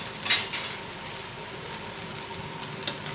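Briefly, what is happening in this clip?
Wheat adai dosa sizzling steadily in oil on a hot dosa tawa, with a few light clicks.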